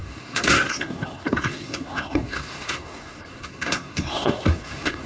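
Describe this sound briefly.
A household iron pushed back and forth over cotton fabric on an ironing board.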